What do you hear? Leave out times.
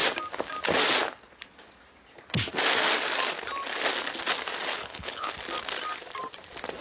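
Cats scuffling on tatami and the crinkly fabric of a cat play tunnel rustling, in several loud bursts of crinkling noise.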